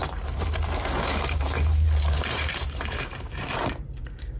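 A tangled heap of costume jewellery chains and beaded necklaces rustling and clinking as hands rummage through it and pull out a multi-strand beaded necklace. The rustle is loudest about two and a half seconds in and stops about four seconds in, leaving a few faint clicks.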